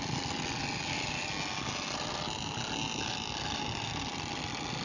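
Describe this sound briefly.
Engines of a group of small motorcycles, mini racing bikes and scooters running together as they ride along a road, heard from one of the moving bikes. The engines run steadily, and some engines rev up and down now and then.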